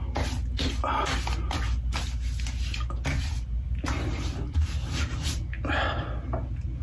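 Hands rubbing together and patting face oil onto the skin of the face: a string of soft, irregular rubs and light slaps.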